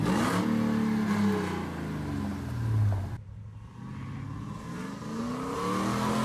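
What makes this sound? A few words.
truck exhaust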